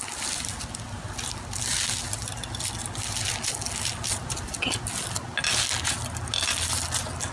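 Crunchy beaded slime being squeezed and kneaded by hand, making squishing with scattered crackles and small pops that come more thickly in the last couple of seconds.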